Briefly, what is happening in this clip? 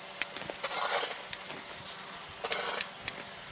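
Barber's scissors snipping hair in sharp clicks, with short rustling passes of the comb through the hair between the cuts.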